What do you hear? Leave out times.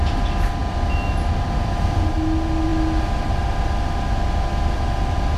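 City transit bus heard from inside the passenger cabin while driving: a steady low engine and road rumble with a steady whine held throughout.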